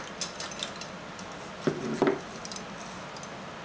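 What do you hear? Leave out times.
A ring of metal measuring spoons jangling and clinking against a glass jar as ground cinnamon is scooped out.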